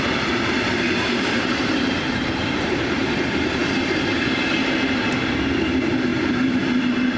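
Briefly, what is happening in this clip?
Electric locomotive hauling double-deck passenger coaches passing over a level crossing: a loud, steady rumble of wheels on rail.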